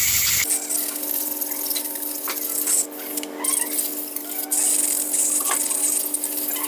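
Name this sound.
compressed air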